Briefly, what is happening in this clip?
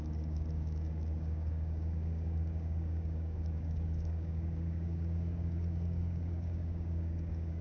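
A car's engine and road noise, heard while driving at a steady speed: a constant low drone that holds one pitch.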